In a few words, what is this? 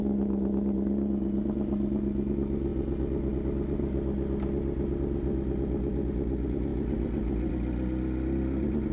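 motorcycle engine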